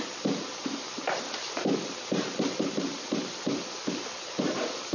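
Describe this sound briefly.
Pen tapping and scraping on an interactive whiteboard as a line of words is handwritten.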